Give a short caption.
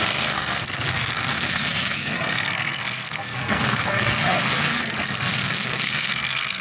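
Several demolition derby cars' engines revving hard and running together, pitch rising and falling as they accelerate and back off.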